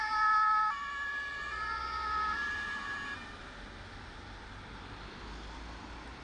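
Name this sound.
fire engine siren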